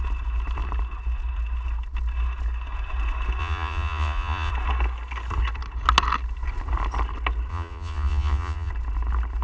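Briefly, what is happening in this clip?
Mountain bike riding over a bumpy dirt trail, with a loud, steady low rumble of wind and tyre noise buffeting the microphone.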